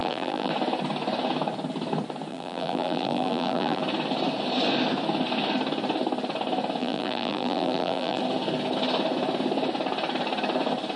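Search-and-rescue helicopter's engines and rotors running steadily, with a fast even rotor chop, heard played back through a television's speaker.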